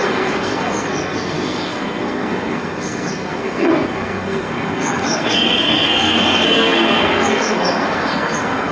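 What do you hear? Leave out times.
Distant, steady rumble of an approaching EMD WDP 4D diesel locomotive, with a bird repeatedly giving short, high, falling chirps.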